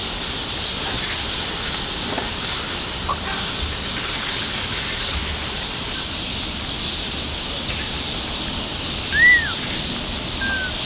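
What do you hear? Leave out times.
Steady outdoor insect chirring, a high repeating trill, with a few short high squeaks over it.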